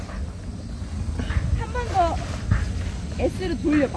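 Nylon fabric of a pop-up tent rustling as it is twisted and pressed down to fold, with quiet talk in between.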